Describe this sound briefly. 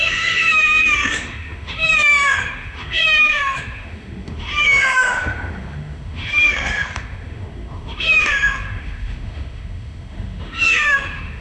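A colorpoint cat meowing over and over: two long drawn-out meows.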